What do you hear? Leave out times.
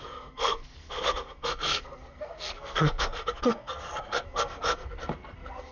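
A man breathing heavily in a string of short, ragged pants and gasps, a few with a low grunt in them.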